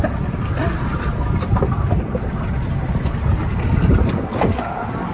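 Wind buffeting the microphone on a small boat at sea, a steady low rumble, with a few light knocks and a short sharp sound just after the start.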